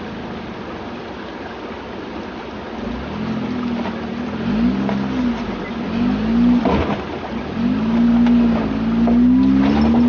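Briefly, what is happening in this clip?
Suzuki Jimny 4x4's engine climbing over creek-bed boulders: it holds a steady note.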